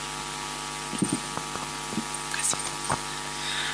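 Steady electrical mains hum, with a few faint scattered clicks and knocks, the loudest just over a second in.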